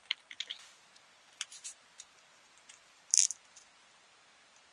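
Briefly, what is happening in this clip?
Handling sounds of craft tools and a wooden popsicle stick being trimmed shorter on a cutting mat: irregular small clicks and taps.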